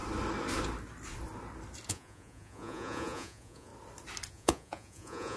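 Small sharp clicks of plastic and metal parts as a Hornby West Country OO gauge locomotive chassis is handled and turned over: one a little under two seconds in and a few more around four seconds in. Soft breathing comes between them.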